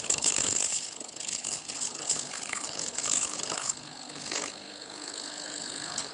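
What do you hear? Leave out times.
Homemade corn sheller driven by a used Shimizu water-pump electric motor switches on and runs with a steady hum. Ears of corn pressed against its spinning roller give a dense rattle and clatter of kernels being stripped off and scattering.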